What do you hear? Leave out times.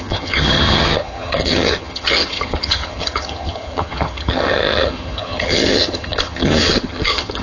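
A person eating close to the microphone: repeated chewing and crunchy bites, with utensils clinking against dishes now and then.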